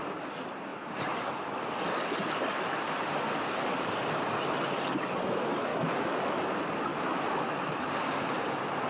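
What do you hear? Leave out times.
Sea water washing against a rocky shoreline in a steady rushing wash.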